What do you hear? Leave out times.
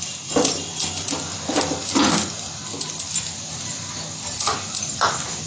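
Scattered knocks and clicks of kitchen handling around a frying pan on a gas stove, a wooden spatula against the pan and the burner being turned off, over faint sizzling of the fried rice.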